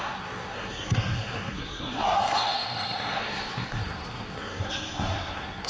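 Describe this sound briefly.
Table tennis rally in a large, echoing gym: the ball clicks off the paddles and table in quick exchanges.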